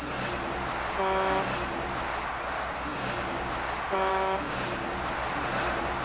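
Truck engine running with road noise, its horn sounding twice, about three seconds apart, each toot under half a second long.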